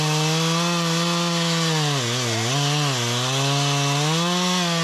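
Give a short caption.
Stihl two-stroke chainsaw cutting at high revs, its pitch sagging and recovering repeatedly as the chain bites into the wood.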